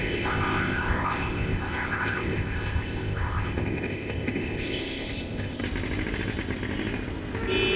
Recorded on may 1st 2012 about 1.30pm. Sitting in a cab within traffic jam. Honking, motorcycle driving between the cars, running engine of the cab. Zoom H4N internal mircrophones.